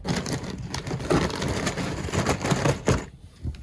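Rapid clicking and rustling as small gold-tone novelty finger rings are handled on the fingers, stopping a little after three seconds in.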